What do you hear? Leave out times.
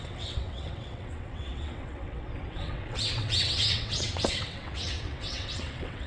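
Wild birds chirping and calling in short, scattered high calls.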